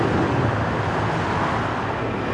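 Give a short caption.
Boeing 737 airliners' jet engines at takeoff power: a steady, loud rush of jet noise.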